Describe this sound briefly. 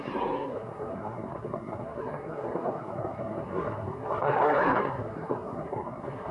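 Looped underwater-style water ambience.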